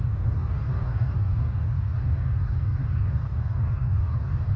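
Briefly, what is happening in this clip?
Apollo Fox ultralight's engine and propeller running steadily under a loud rush of air over the wing.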